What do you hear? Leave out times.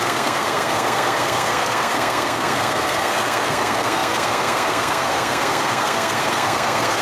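Heavy rain falling steadily and splashing onto a wet flagstone patio and its puddles.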